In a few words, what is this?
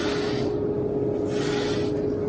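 concrete float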